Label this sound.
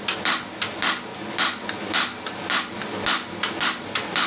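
hammer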